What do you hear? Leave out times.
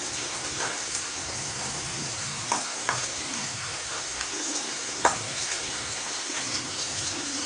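Chicken pakoras deep-frying in hot oil in a pan: a steady sizzling hiss broken by scattered crackling pops.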